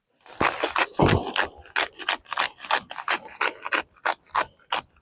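Hand-twisted spice grinder cranked over steaks, giving a run of about fifteen short crunchy clicks at roughly three a second as the mill grinds seasoning.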